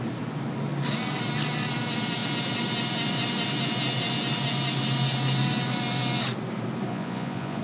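Small geared electric motor of a Tamjets E-gear RC electric retract running under load: a steady high whine that starts about half a second in, runs for about five and a half seconds and cuts off suddenly.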